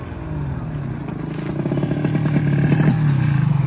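Motorcycle engine running as it rides up, growing steadily louder, then dropping off near the end as it slows.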